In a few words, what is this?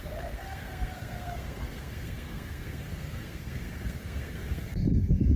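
rooster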